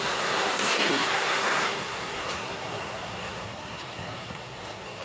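Prawns and onion leaves sizzling in a large wok while a metal spatula stirs and scrapes them. The frying is louder for about two seconds, with a few sharp scrapes, then drops suddenly to a softer hiss.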